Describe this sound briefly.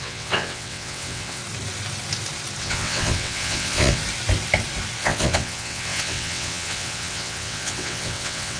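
Potato bhaji (boiled potato with onion, tomato and spices) sizzling in oil in a non-stick kadhai, with irregular clicks and scrapes of a metal spatula stirring and tapping against the pan and plate.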